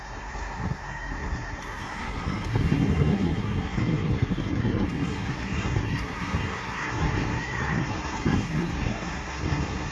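Diesel engine of a loaded MAN logging truck running under load as the truck pulls slowly across, a low rumble that swells from about two seconds in.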